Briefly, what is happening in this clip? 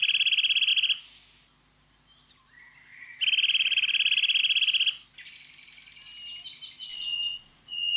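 Assorted bird calls.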